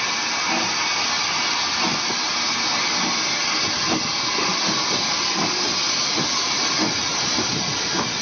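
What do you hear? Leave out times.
NCB No.49, an 0-6-0 saddle-tank steam locomotive, hissing steam as it starts away with its train of carriages.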